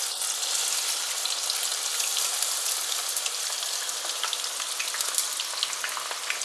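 Onions sizzling as they go into hot canola oil: a steady frying hiss with scattered crackles, which come more often in the second half.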